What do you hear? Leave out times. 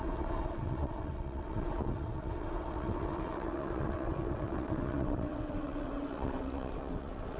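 Sondors Fold X e-bike's electric hub motor whining as the bike rides along, over a steady low rumble.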